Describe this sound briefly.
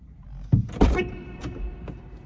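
Car door opened from outside.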